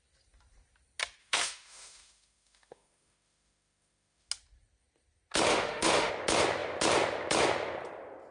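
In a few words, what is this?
shotgun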